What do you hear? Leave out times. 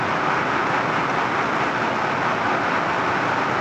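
Textile weaving loom running: a loud, steady mechanical din.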